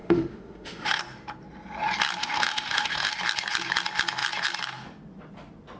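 3D-printed push-down spinning top, wound by pressing its coil plunger, then whirring on a table: a few short knocks, then a dense, fast clicking rattle with a faint steady whine from about one and a half seconds in. The sound stops fairly abruptly about four and a half seconds in.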